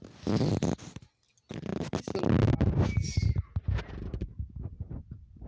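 Handling noise as a camera is lowered and moved about against a knit sweater: muffled rubbing, rustling and bumps on the microphone, with a short laugh about half a second in.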